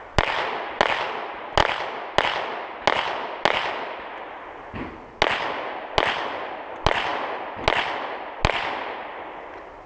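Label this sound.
gunshot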